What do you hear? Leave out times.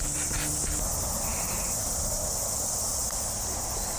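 Steady high-pitched chirring of insects on a golf course.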